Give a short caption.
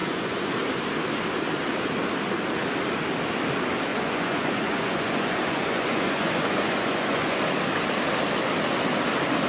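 Steady rush of river water flowing over the rocks of a mountain riverbed.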